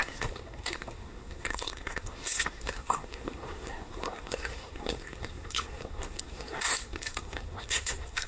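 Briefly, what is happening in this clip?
Close-miked chewing and biting while eating chicken and rice: irregular wet smacks and clicks.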